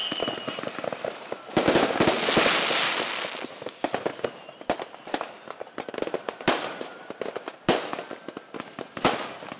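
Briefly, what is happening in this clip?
Fireworks and firecrackers going off.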